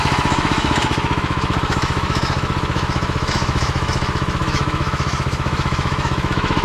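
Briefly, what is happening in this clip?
MTZ-09N walk-behind tractor's air-cooled single-cylinder petrol engine running steadily as the tractor drives along a grassy track, heard close up from the operator's position.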